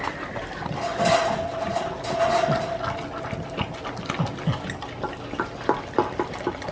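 A dog licking and lapping at its food, a run of wet, irregular clicking laps. A thin steady tone sounds for a couple of seconds near the start.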